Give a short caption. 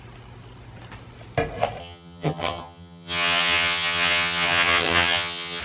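A few light clicks of plastic sauce cups set down on a table.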